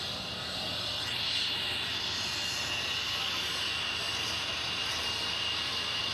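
Union Pacific 844 steam locomotive letting off a loud, steady hiss of steam with a high ringing tone in it, growing stronger about a second in.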